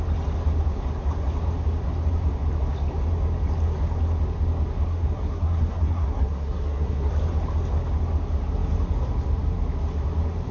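Twin 7.4-litre (454 cubic inch) GM V8 inboard engines of a Sea Ray 330 Sundancer running steadily underway, a deep even rumble heard from the helm under the canvas enclosure.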